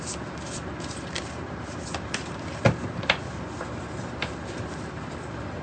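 A deck of oracle cards being shuffled by hand: soft flicks and riffles of the cards, with a couple of sharper taps about halfway through.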